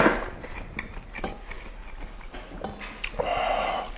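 A loud slurp of slushy, ice-cold naengmyeon broth drunk from a bowl at the start, followed by light clicks and taps of chopsticks and dishes. A softer drawn-out sound comes about three seconds in.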